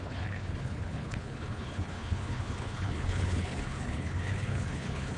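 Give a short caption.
Cars on a snow-covered road.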